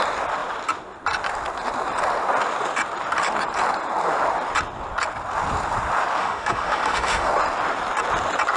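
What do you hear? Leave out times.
Fischer cross-country skis gliding and scraping along a groomed snow track: a steady rushing scrape with frequent sharp clicks and knocks.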